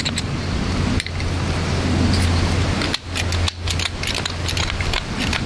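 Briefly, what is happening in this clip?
Food being handled in a cast-iron sandwich pan.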